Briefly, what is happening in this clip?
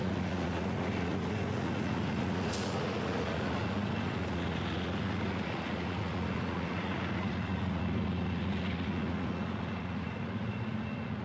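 Diesel locomotives of a heavy container freight train running under load: a steady, loud, low engine drone.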